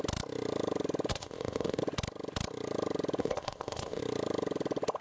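Honda CBF125's fuel-injected 125 cc single-cylinder four-stroke engine running with no exhaust fitted, so the bare exhaust port is loud and open. It is revved in several short blips, with sharp cracks as each one breaks off, then drops back to a lumpy idle near the end.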